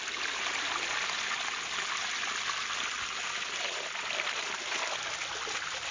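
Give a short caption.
Water gushing steadily from a wide pipe outlet and splashing onto a heap of raw mutton leg pieces, rinsing the meat.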